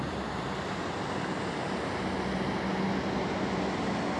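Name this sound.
engine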